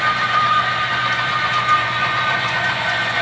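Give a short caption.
Model diesel locomotive in Union Pacific paint passing with a train of boxcars. Its sound system plays a steady diesel engine drone with a high steady whine, under the rolling of the train on the track.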